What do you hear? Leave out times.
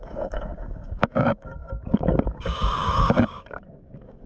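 Underwater sound of a diver breathing through a scuba regulator: long low bubbling exhalations alternate with short hissing inhalations, about three breaths in all.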